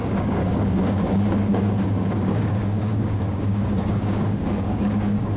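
Tosaden streetcar running along its tracks, heard from inside the car: a steady low hum over a continuous rumble.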